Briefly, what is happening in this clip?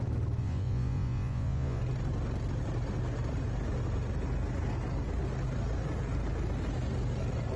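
Motorcycle engine running steadily while riding a dirt road, under a constant rush of wind and road noise.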